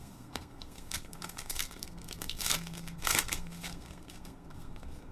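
Trading card pack wrapper crinkling and tearing as it is pulled open by hand, in irregular crackles that are loudest about two and a half to three and a half seconds in.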